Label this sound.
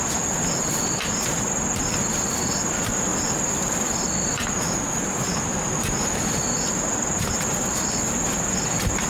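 hoe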